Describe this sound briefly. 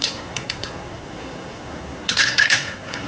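Scattered light clicks and clinks of eggshells being handled and set into a small ceramic bowl.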